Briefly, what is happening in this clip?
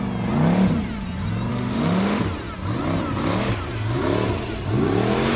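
Formula Offroad race car's engine revving hard.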